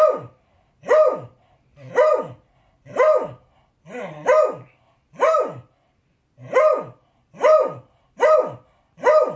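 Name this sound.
dog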